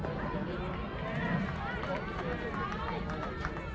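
Several high voices, likely young players, calling and chattering over one another and indistinct, over a steady low rumble.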